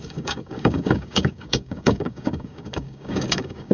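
Irregular sharp plastic clicks, knocks and rattles of wiring harness connectors and the radio's mounting bracket being pushed around in the dash opening, several in the first half and another cluster near the end.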